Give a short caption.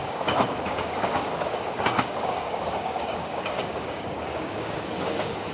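Limited express Fujisan, an Odakyu 60000-series electric train, passing over the level crossing with wheels clattering over the rail joints.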